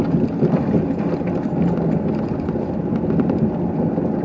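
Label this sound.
car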